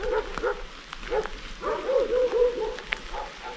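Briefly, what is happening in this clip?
An animal calling over and over.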